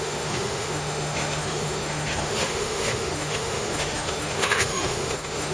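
Mountain bike tyres knocking and clattering over loose rocks as riders come down a stony trail, the clicks growing more frequent after a second or two and bunching together near the end, over a steady hiss of forest background, possibly insects.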